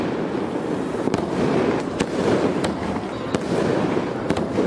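Fireworks crackling: a dense, continuous crackle with a few sharper pops scattered through it.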